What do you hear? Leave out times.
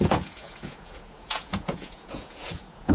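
Car sound insulation being pushed and fitted into the boot: rustling and scraping.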